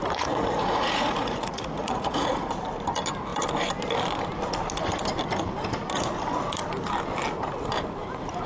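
Irregular metallic clicks and rattles of climbing safety gear, carabiners and lanyard, handled and shifted as the wearer moves along a ropes-course element; the clicks come unevenly, a few a second, the loudest just after the start and again about seven seconds in.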